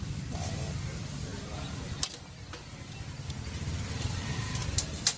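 Steady low rumble of street traffic, with a few sharp clicks about two seconds in and twice near the end.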